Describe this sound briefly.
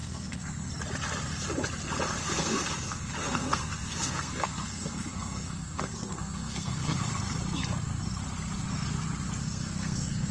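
Water sloshing and splashing as someone wades through a shallow muddy channel and scoops with a woven bamboo fishing basket. A steady low motor-like hum runs underneath throughout and is the loudest sound.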